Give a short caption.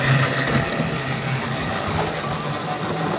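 Model railway train running on the track.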